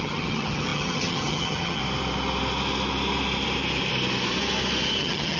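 Engine of a passing bus, a steady low rumble that grows louder as it comes close, with a motorcycle going by.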